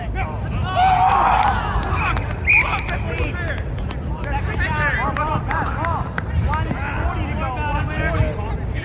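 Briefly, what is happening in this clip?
Several players and onlookers shouting and calling out across an open field during a flag football play.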